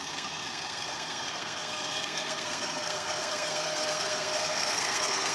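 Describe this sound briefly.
Heavy farm machinery running: a steady engine drone with several held tones.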